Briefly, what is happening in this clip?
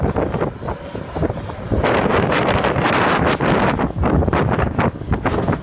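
Twin Yamaha V250 outboard motors running under way with rushing wake water, much of it covered by wind buffeting the phone's microphone.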